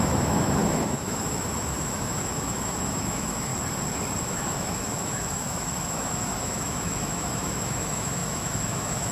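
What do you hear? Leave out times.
Insects droning steadily at a high pitch.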